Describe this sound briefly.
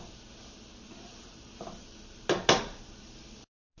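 Wooden spatula stirring ground beef and mixed vegetables in a frying pan: scattered scrapes and knocks against the pan.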